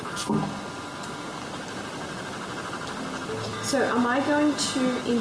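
A few faint clicks from a small paper packet being handled in a quiet room, then a voice for about two seconds starting about three and a half seconds in.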